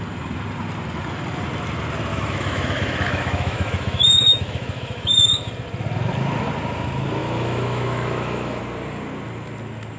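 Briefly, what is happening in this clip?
A motor vehicle passing along the road.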